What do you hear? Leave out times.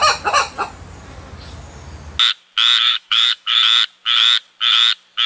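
Chickens clucking.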